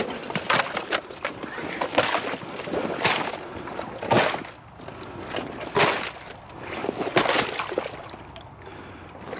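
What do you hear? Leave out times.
Thin ice on swamp water breaking up under a small boat pushing through it.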